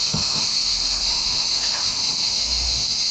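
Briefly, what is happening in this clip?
Continuous high-pitched insect chirring, steady and even throughout. A few faint small clicks are heard over it, the sound of small metal fishing parts being handled.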